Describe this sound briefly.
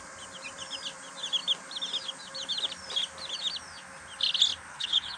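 Chicks peeping: many short, high-pitched peeps repeated quickly and overlapping.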